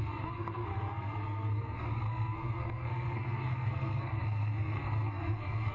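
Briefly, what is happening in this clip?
Rally car's engine running hard, heard from inside the cockpit, its revs rising and falling through the gears.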